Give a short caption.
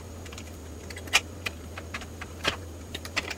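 Irregular small clicks and taps of a screwdriver working the tiny M2 bolts of a microswitch and handling its 3D-printed plastic mount, over a steady low hum.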